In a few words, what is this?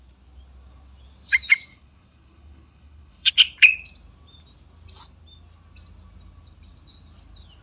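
bulbul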